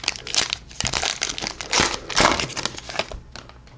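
A foil wrapper on a 2021 Donruss football card pack being torn open and crinkled, a dense crackle that is loudest around two seconds in and dies away after about three seconds.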